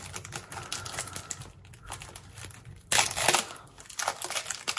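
Cellophane wrap being torn off a sealed deck of playing cards: light crinkling, then a loud rip about three seconds in, followed by more crinkling.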